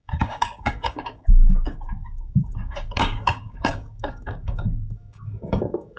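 A trading-card box and foil card packs being handled on a desk: a string of light clicks, taps and handling noises, with one dull thump about one and a half seconds in.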